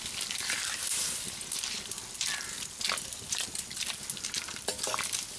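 Wooden spatula stirring chopped greens in a wok of hot water, with irregular clicks and scrapes as it works through the leaves against the pan.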